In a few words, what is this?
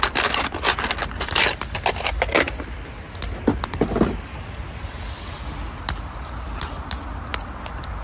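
campfire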